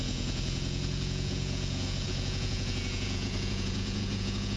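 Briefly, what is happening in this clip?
1959 Triumph TR3A's four-cylinder engine on twin SU carburettors, running steadily on its first start after 39 years.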